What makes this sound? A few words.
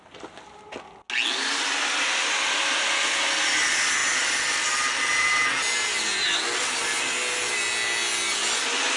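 angle grinder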